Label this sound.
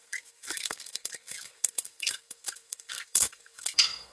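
serving utensils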